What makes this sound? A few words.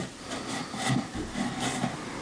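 furniture pad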